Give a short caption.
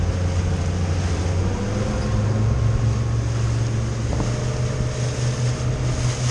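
Motorboat engine running underway.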